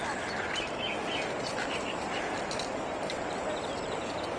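Steady outdoor background hiss with faint bird chirps and a few light clicks.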